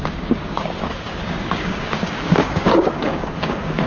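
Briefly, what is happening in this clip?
Hoofbeats of an off-the-track Thoroughbred moving along a dirt and grass trail, many quick irregular strikes over a steady low rumble of wind on the microphone.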